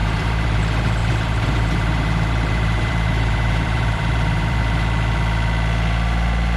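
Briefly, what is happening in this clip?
Yanmar compact diesel tractor running steadily while driving a PTO rototiller through garden soil.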